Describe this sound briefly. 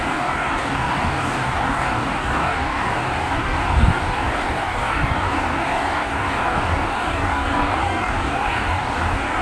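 Steady low rumble and hiss of background noise.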